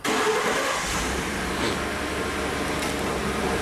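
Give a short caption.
2011 Ford F-150's 3.5-litre twin-turbo EcoBoost V6 starting by remote start.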